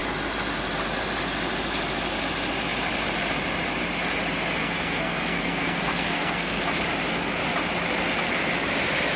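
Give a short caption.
IMT 577 DV tractor's diesel engine running under load as it drives a SIP Tornado 80 corn picker harvesting standing corn, engine and picker machinery making one steady noise.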